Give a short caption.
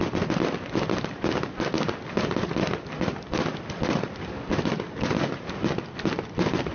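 Fireworks display.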